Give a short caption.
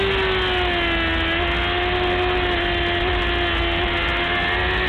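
600cc racing motorcycle engine running hard at high revs, its pitch rising and falling as the rider works the throttle and gears.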